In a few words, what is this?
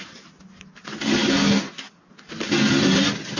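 sewing machine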